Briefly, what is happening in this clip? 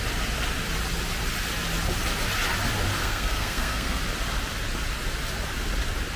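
Heavy rain falling steadily, an even hiss over a deep low rumble.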